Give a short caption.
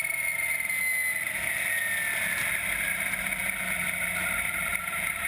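410 cubic-inch methanol V8 of a winged sprint car, heard from onboard, running hard at a steady high pitch.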